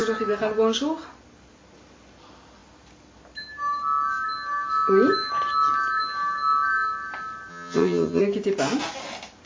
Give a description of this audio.
Dans la loge. Sonnerie du portail (depuis l'extérieur). Sonnerie du téléphone. Sonnerie du portail (depuis l'intérieur). Preneur de son : Arnaud.